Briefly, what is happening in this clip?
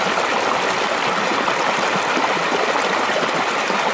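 A small, partly iced-over woodland stream runs and splashes over rocks as a steady wash of water noise.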